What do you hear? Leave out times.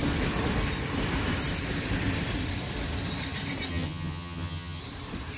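Passenger coaches of a long train rolling slowly past, with the steady rumble and clatter of wheels on the track.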